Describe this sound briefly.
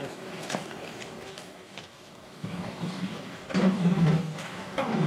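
Wet cooked cattle feed sloshing and being poured between plastic buckets.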